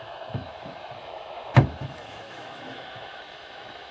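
A steady low hiss from a Midland WR120 weather radio, with one sharp knock about two seconds in as the radio is handled and its buttons pressed to change channels.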